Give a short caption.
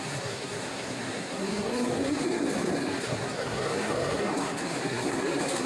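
Roach Gator Singulator powered roller conveyor running, cardboard cartons rolling across the rollers with a steady mechanical running noise.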